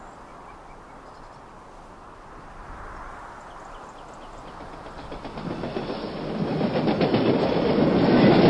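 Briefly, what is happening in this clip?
High-speed electric train passing at speed.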